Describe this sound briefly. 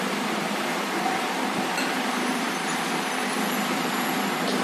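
A steady low mechanical hum, with three light clicks.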